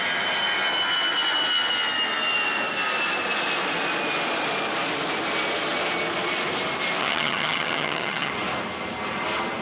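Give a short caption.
An Airbus A319-111's twin CFM56-5B turbofans at climb power as the airliner passes overhead and flies away.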